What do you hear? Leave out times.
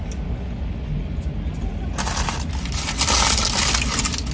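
Paper wrapper of a McDonald's cheeseburger crinkling as it is unfolded by hand.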